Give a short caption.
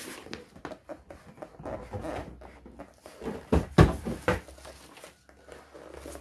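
Unpacking a boxed appliance: cardboard and plastic wrapping rustling and crinkling.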